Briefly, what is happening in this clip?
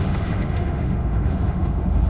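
Steady low rumble inside a car's cabin.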